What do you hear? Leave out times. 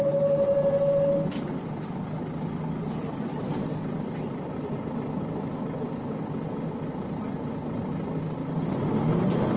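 Volvo B10BLE bus engine and ZF automatic gearbox, heard from on board.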